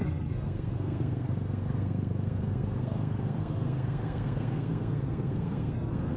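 Engine of the vehicle carrying the camera running steadily at road speed, with wind rumbling on the microphone.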